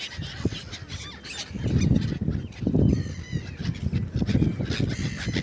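A flock of small gulls calling with many short, high, harsh cries as they wheel over the water to be fed. Several bursts of low rumble come and go beneath the calls.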